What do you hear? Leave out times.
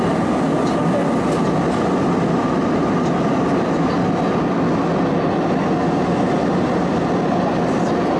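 Steady cabin noise of an Airbus A320-216 in cruise, heard from inside the cabin: a dense, even rush of airflow and drone from its CFM56-5B turbofans.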